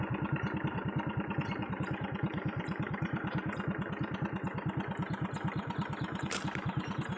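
An engine running steadily with a fast, even thumping of about ten beats a second, and one sharp click about two-thirds of the way through.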